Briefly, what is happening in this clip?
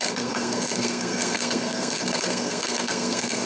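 Freshly file-sharpened ship auger bit boring into wood, its chips cutting and curling out with irregular small crackles and ticks.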